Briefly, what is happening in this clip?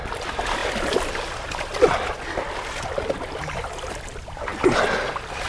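Short gasps and heavy breaths from people straining to shove a boat grounded on a sandbar, a few times over a steady background hiss.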